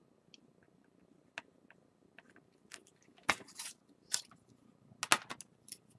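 Pen scratching on a paper worksheet in a few short strokes, then louder scattered rustles and taps of hand and paper, the loudest about halfway through and again about two-thirds of the way in.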